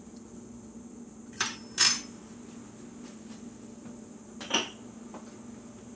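Metal measuring spoon clinking against a stainless steel mixing bowl: two sharp clinks about half a second apart, the second the louder, then a softer clink about three seconds later.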